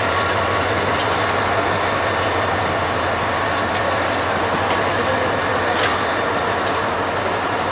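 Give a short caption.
Diesel locomotive engine running steadily at low revs, with a constant whine over its drone, as the locomotive shunts slowly up to a passenger coach.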